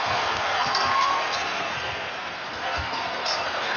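Arena crowd noise with a basketball being dribbled on a hardwood court: a few separate bounces, and a couple of short high sneaker squeaks.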